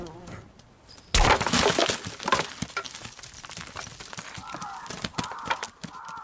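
Ibex horns clashing with a sudden loud crack about a second in, followed by a rattle of horn-on-horn knocks. After that come scattered sharp clicks and knocks of hooves and loose stones on the rocky slope.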